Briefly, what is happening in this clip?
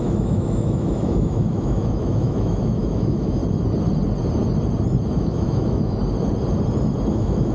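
Steady rumble of wind and road noise at a camera held above the roof of a moving off-road vehicle.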